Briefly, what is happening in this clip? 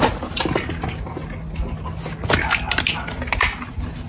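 A heavy plastic bag of fertilizer crinkling and rustling as it is handled and opened, with a few sharp clicks.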